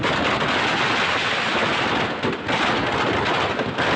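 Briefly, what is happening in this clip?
Firecrackers packed inside a burning effigy going off in rapid, almost continuous strings of bangs like machine-gun fire, easing briefly a few times.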